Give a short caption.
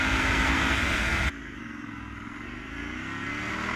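Ducati 916's V-twin engine under way, the revs climbing and falling sharply at each of three upshifts.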